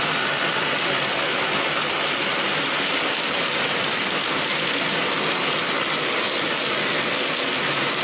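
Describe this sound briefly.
Graham Farish N gauge Class 20 model diesel locomotive running on the track, hauling tank wagons and a brake van: a steady rushing rattle of motor and wheels on rail.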